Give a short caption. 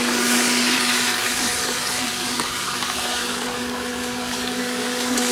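Small RC jet boat's brushed electric motor whining steadily under throttle, with the hiss of its water jet and spray.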